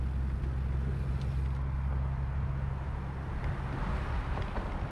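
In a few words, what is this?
bicycle tyres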